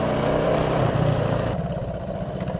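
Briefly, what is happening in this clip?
1973 Honda CB360's air-cooled parallel-twin engine running while the bike is ridden over rough grass, its note rising and falling with the throttle several times.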